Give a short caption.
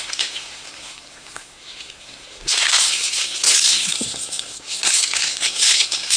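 Apple-tree leaves and branches rustling in irregular bursts, with sharp snaps, as apples are pulled off by hand.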